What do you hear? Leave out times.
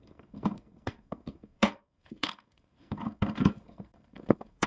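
Hand pop-rivet tool setting rivets in a seat pan: a run of irregular squeezing clicks and sharp snaps as the tool is worked and the rivet mandrels break.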